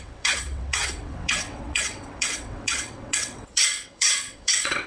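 Steel hand file stroked back and forth across steel test bars, about two strokes a second. At first the file bites and rasps into the soft mild steel. From about four seconds in the strokes turn louder and brighter as the file skates over the quenched C70 steel, which is as hard as the file: the sign that the quench has hardened it.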